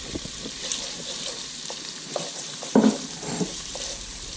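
Chopped shrimp frying in a pan of butter with onion and red bell pepper: a steady sizzle, with small ticks and a brief louder sound about three seconds in.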